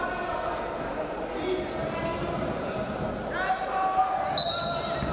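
Voices calling out in a large, echoing hall over two wrestlers hand-fighting on the mat, with dull thumps of feet and bodies. There are a few sharp knocks and a brief high squeak about three and a half to four and a half seconds in.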